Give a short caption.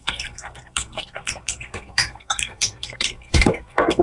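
People eating rice and fish curry with their hands, close to the microphone: a busy run of wet chewing and lip-smacking, mixed with fingers squishing rice and tapping on steel plates.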